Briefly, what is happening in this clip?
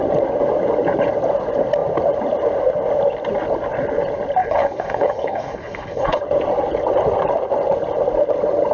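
Underwater pool ambience: a steady hum with scattered sharp clicks and knocks.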